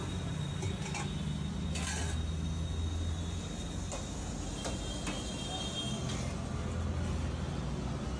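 Several sharp metal clinks and scrapes of a steel spoon and bowl against a large flat griddle while egg batter is spread, over a steady low rumble.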